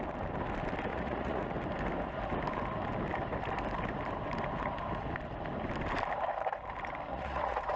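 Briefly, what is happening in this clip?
Steady wind buffeting on a moving camera's microphone, mixed with tyres rumbling and rattling over a gravel track during a fast descent.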